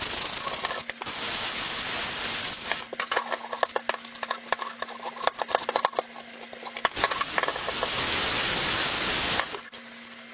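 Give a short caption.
Bicycle tube part scrubbed in a stainless steel sink.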